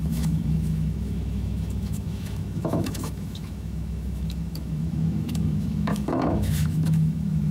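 Scissors snipping through yarn twice, about three seconds apart, the second snip louder, over a steady low hum.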